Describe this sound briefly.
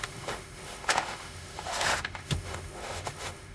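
Self-adhesive vinyl sheet being peeled from its backing paper and smoothed down onto a plastic sheet with a folded tissue to keep out air bubbles: irregular rustling, crinkling and rubbing.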